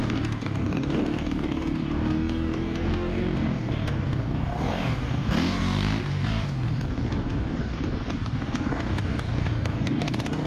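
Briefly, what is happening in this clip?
Enduro motorcycle engine running hard off-road, the revs rising and falling again and again.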